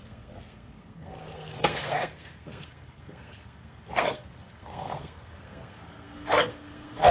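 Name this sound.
dog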